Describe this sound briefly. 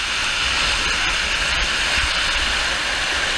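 Whitewater rapids: a steady, even rush of fast-moving river water.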